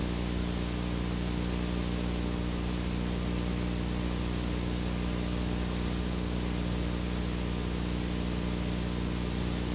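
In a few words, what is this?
tape hiss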